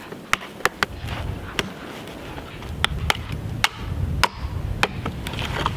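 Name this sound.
knocks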